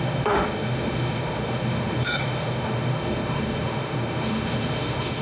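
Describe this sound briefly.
Dishes and a metal utensil knocking and clinking together.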